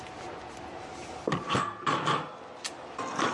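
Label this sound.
plastic container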